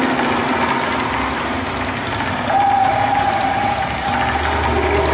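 Steady road and engine noise inside a moving car, with a held tone for a second or so about halfway through and a low hum growing near the end.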